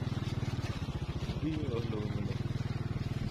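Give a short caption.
Motorcycle engine running at steady low revs as the bike is ridden along a rutted dirt track.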